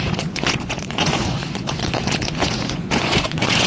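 Clear plastic bag crinkling irregularly as a toy is worked out of it, loudest a little before the end.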